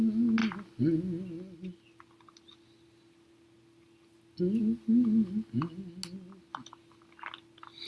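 A man humming a few short, level notes with his mouth closed: two brief phrases at the start and two more about halfway through. A faint steady tone runs underneath, with a couple of faint clicks.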